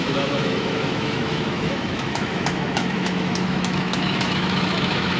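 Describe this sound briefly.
Heavy-duty submersible slurry pump running.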